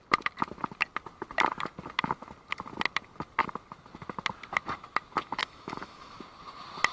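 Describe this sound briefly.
Raindrops striking close to the microphone.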